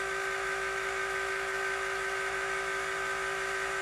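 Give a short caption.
Van de Graaff generator's electric motor and belt running with a steady hum and high whine, charging the dome.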